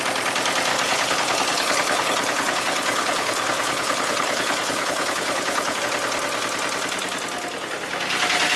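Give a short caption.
2000 Isuzu Trooper 3.5-litre V6 engine running with a loud, rapid, evenly repeating knock, heard close up at the front drive belt and pulleys. The knock started at the same time as an oil leak from the upper front of the engine, and its cause is unknown to the owner.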